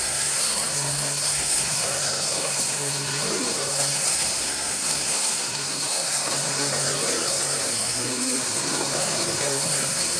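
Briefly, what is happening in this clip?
Dual-action orbital polisher running steadily with a finishing pad on car paint, spreading a paint-protection wax.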